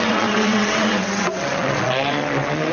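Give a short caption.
Several ice-racing cars' engines revving, overlapping pitches rising and falling as the cars accelerate and lift off, over a steady low engine drone.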